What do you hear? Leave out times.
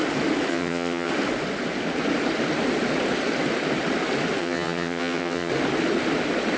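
A river flowing: a steady rushing of water.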